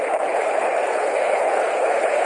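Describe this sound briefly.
Steady rain falling, an even hiss with no single drops, calls or knocks standing out.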